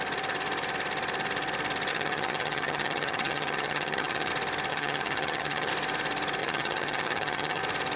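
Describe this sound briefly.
Steady running noise of a Super 8 film projector: an even mechanical whirr with a constant thin whine, unchanging throughout.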